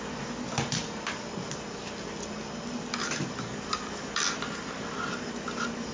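A quiet room with a steady low hum, broken by a handful of short sharp clicks and taps: a few around half a second in, a brief rustle about three seconds in, and the loudest click about four seconds in.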